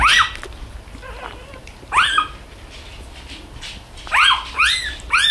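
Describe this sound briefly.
Newborn vizsla puppies, less than a day old, squeaking while they nurse.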